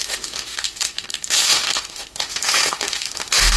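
The foil wrapper of a 1993 Upper Deck Series One baseball card pack crinkling and tearing as it is opened by hand. Irregular crackles peak about one and a half seconds in, then a louder crackle and a low thump come near the end.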